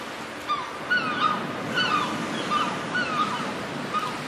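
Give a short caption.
Gulls calling.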